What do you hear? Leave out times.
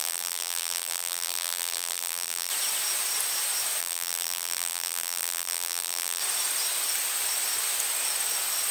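Insects trilling steadily: a constant high-pitched buzz with a fast, even chirping pulse beneath it, over a soft hiss.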